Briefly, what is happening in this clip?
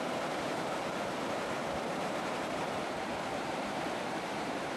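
Rapids on the upper James River, water rushing steadily over rocks in an even, unbroken wash.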